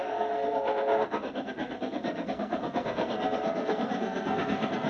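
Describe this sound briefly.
NSW 35 class 3526 and 36 class 3642 steam locomotives double-heading a train, their exhaust beats and running gear growing steadily louder as they approach and pass.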